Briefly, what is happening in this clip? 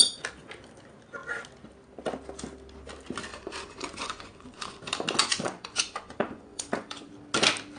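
Irregular clicks, knocks and light metallic clatter of hand work on a desktop computer power supply as it is being taken apart.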